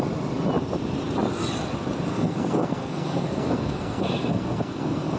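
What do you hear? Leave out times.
Motor scooter running along a busy road, its engine mixed with wind rushing over the helmet-side microphone and the sound of surrounding motorbikes and cars.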